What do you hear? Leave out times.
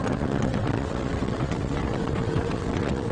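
Steady wind and road roar inside a Lamborghini's cabin at motorway speed, with the engine's drone underneath.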